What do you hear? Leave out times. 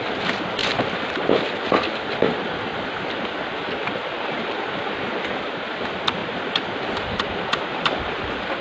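Dry coconut fronds and twigs being handled.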